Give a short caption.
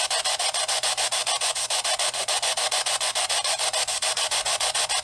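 Static hiss from a small portable speaker, chopped into rapid, evenly spaced pulses throughout.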